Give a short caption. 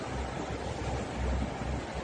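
Wind buffeting the microphone in uneven low gusts over a steady rushing hiss of water on the sea.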